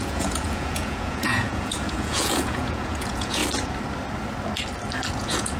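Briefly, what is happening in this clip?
Eating sounds from a man biting and chewing dumplings in chili-oil soup.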